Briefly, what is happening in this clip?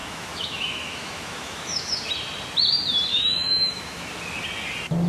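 Birds chirping and singing, repeated short calls that sweep downward, over a steady outdoor noise bed.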